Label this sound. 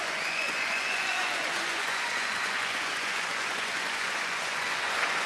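applause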